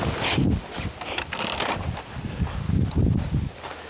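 Footsteps on grass with irregular thuds, and the rustle and knock of clothing and fishing gear (rod, landing net, rod tube) as a man walks.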